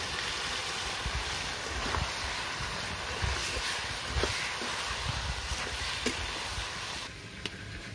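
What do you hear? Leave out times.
Marinated chicken pieces sizzling as they fry in hot masala in a metal kadai, stirred with a flat spatula that clicks now and then against the pan.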